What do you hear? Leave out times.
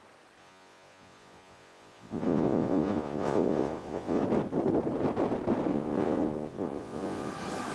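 Hokuriku Shinkansen high-speed train passing on an elevated line.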